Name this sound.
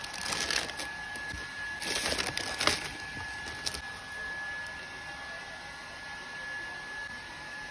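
tissue paper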